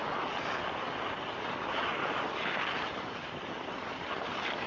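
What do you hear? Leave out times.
Steady rushing of wind buffeting the microphone as it moves quickly.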